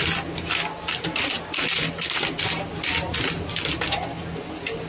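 Butter paper lining a tray crackling and rustling as hands rub ghee over it and smooth it flat: quick, irregular crinkles that grow weaker near the end.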